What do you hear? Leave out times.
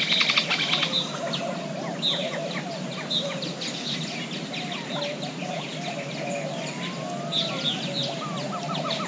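Mixed bird calls: plain chachalacas clucking low while they feed, under repeated high chirps from other birds.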